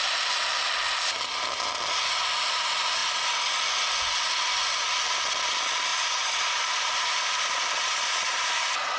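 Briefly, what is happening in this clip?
Hose-fed gas torch burning with a steady hiss while its flame heats a seized, rusted steel wagon spindle.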